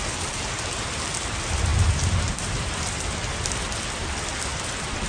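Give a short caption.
Rain falling steadily.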